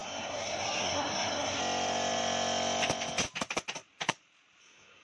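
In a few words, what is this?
air compressor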